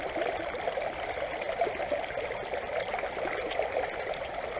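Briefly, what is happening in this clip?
Shallow river water running steadily over a gravel and pebble bed close to the microphone, a continuous trickling flow.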